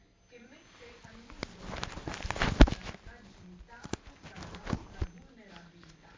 "Round Noon bells on Sunday in the time of COVID19" Soundwalk
Chapter XVIII of Ascolto il tuo cuore, città. I listen to your heart, city
Sunday, March 22th 2020. San Salvario district Turin, walking to Corso Vittorio Emanuele II and back, twelve days after emergency disposition due to the epidemic of COVID19.
Start at 11:45 p.m. end at 12:20p.m. duration of recording 35'30''
The entire path is associated with a synchronized GPS track recorded in the (kmz, kml, gpx) files downloadable here: